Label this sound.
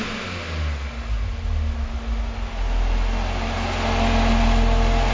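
car engine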